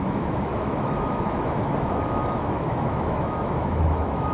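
Steady rumbling street and traffic noise, with a faint thin high tone coming and going and a brief low swell about four seconds in.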